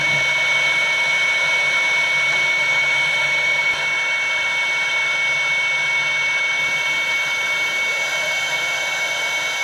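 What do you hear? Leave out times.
Laser engraving machine running while it marks a steel gun receiver: a steady high whine over an even rushing hiss.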